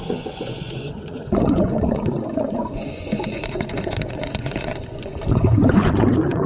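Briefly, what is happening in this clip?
Underwater sound of a scuba diver's regulator.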